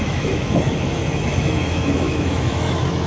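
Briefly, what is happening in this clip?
Steady deep rumble of a massive explosion and its fireball.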